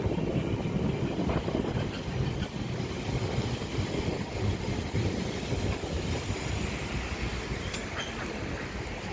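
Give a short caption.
1934 English Electric boat tram running along street track, heard from aboard the open-sided car.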